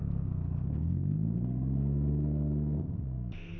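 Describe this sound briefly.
Nissan 350Z's 3.5-litre V6 driving hard, heard from a camera on the car's flank: the engine pitch climbs and falls as it revs through the gears, with stretches held at steady high revs. The sound changes abruptly several times where clips are cut together.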